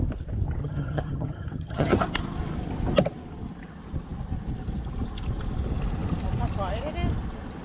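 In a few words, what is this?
outboard motor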